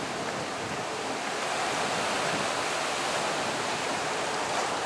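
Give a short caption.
Steady rush of sea water.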